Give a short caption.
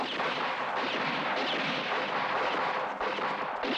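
Film gunfight soundtrack: revolver shots going off in dense, rapid succession.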